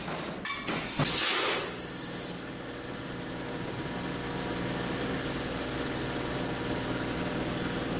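Steel strips clinking and knocking as they are laid on steel plate. About one and a half seconds in, a guillotine plate shear's motor takes over, running with a steady hum.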